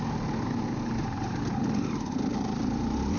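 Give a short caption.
A motor vehicle's engine running and revving, its pitch rising and falling again and again.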